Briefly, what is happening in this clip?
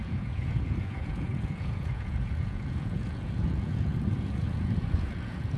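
Wind rumble on the microphone and tyre noise from riding a road bike.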